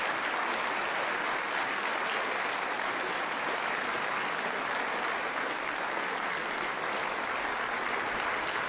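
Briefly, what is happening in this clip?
Concert audience applauding steadily, a dense patter of many hands clapping.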